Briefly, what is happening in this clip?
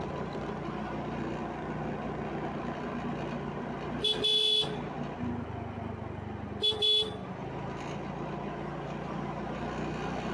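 Motor scooter running along at a steady pace, its engine a steady hum under wind and road noise.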